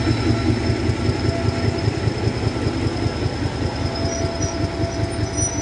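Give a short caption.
Narrow-gauge diesel train: the locomotive's engine throbs with a fast, even beat.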